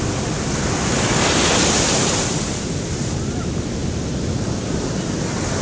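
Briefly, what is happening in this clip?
Ocean surf breaking and washing up a sandy beach, a continuous rush of water with two louder wave crashes.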